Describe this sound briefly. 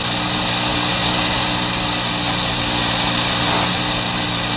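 Steady tape hiss and low electrical hum of an old police radio dispatch recording during a long stretch with no transmissions.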